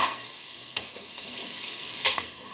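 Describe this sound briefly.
Sliced mushrooms, onion, garlic and tomato sizzling in oil in a frying pan as they are stirred with metal tongs.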